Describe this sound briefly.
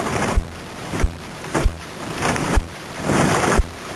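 Hull of a small boat knocking and scraping against floating plates of broken ice as it moves through a broken channel.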